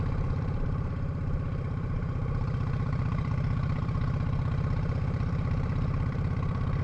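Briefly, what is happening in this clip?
Cruiser motorcycle engine running steadily at an even cruising speed while riding on a gravel road.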